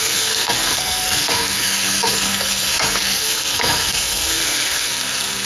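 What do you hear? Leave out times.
Shrimp sizzling in a hot nonstick wok with onion and ginger.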